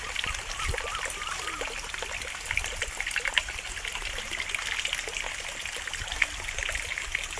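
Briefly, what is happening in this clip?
Irrigation water trickling steadily through flooded vegetable beds, with occasional low rumbles.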